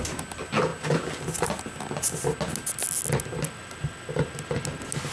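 Puppy moving about on carpet with a plastic frisbee in his mouth: scattered light clicks and soft taps, a few of them sharper.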